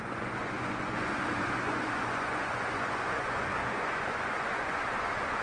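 Steady rush of shallow creek water running over a riffle, with a faint low hum that fades out about three and a half seconds in.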